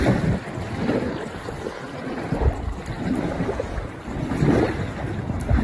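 Wind gusting across the microphone, with low buffeting rumbles that come and go.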